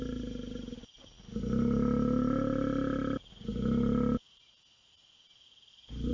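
Bear growling: a run of low, rumbling growls with short gaps between them, the last starting after a longer pause near the end.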